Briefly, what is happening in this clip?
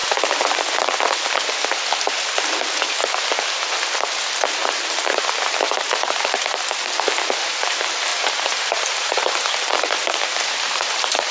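Steady rain falling: a constant hiss with many sharp individual drops ticking close by.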